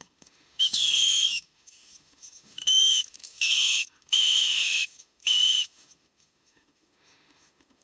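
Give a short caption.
Rat caught in a wire cage trap giving repeated high-pitched alarm squeals: short, wavering shrieks in quick series.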